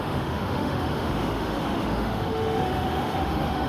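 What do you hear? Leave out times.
Handheld gas torch burning with a steady, loud hiss as its flame is played on an HTS phone charger that is burning.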